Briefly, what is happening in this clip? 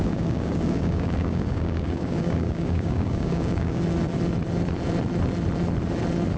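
DJI Phantom 2 quadcopter's four electric motors and propellers humming steadily as it hovers, heard from its own on-board camera, the pitch shifting slightly as the motors adjust. Wind rushes over the microphone throughout.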